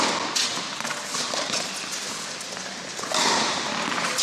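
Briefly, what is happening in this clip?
Tennis balls struck by rackets and bouncing on an indoor court: a string of sharp pops with a short echo from the hall.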